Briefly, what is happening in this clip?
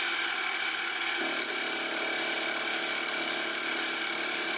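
Mini lathe running with a small cutter spinning in its chuck, milling a slot in a shell holder that is fed into it by hand. It makes a steady motor and gear whine of many even tones.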